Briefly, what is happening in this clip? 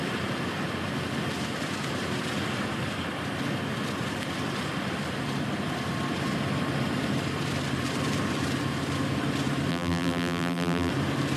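A truck's diesel engine and tyre-and-road noise while driving, heard from the cab.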